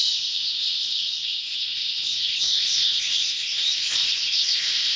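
A dense chorus of many caged canaries and other small cage birds chirping and singing at once, thick and unbroken, with a couple of light knocks near the end.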